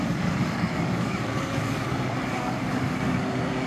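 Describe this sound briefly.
Big diesel engines of a Caterpillar 992G wheel loader and a 777C haul truck running under load, their pitch rising and falling as the loader works.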